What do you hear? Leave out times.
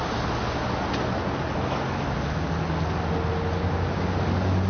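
Street traffic noise.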